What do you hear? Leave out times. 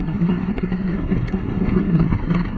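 Steady low rumble of a mountain bike rolling along a dirt towpath, picked up by a GoPro on the moving bike: tyre noise and frame vibration mixed with wind on the microphone, with a few faint ticks from the bumps.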